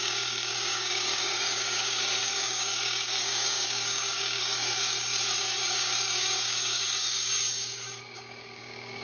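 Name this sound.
trim saw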